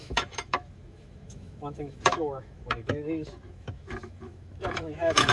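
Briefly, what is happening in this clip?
Steel tire irons clinking and knocking against a steel tractor wheel rim in irregular sharp metallic strikes, as the tight bead of an old rear tractor tire is pried off the rim.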